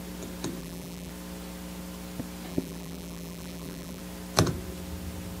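A few faint, sharp metallic clicks of a small screwdriver working the tiny screw that holds the battery retainer in a quartz watch movement, the loudest about four and a half seconds in, over a faint steady hum.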